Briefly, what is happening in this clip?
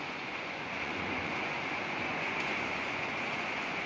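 Steady rain falling, a continuous even hiss.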